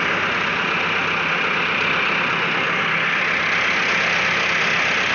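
Massey Ferguson 385 tractor's diesel engine running steadily while driving a wheat thresher through its PTO shaft; the engine and the thresher's spinning drum and fan make one loud, even mechanical noise.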